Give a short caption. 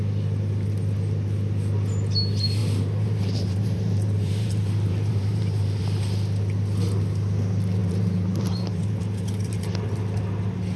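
Steady low mechanical hum.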